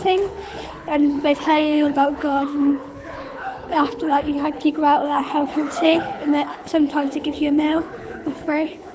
Efford Walk Two: Going to church - Going to church
Plymouth, UK